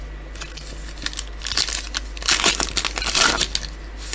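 Foil wrapper of a 2019 Panini Prizm Draft Picks card pack crinkling and tearing as it is ripped open by hand. It is a run of crackling rustles that grows loudest a little past the middle.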